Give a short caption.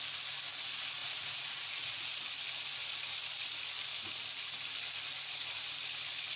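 Chicken pieces frying in hot oil in a pan, a steady sizzle while they brown.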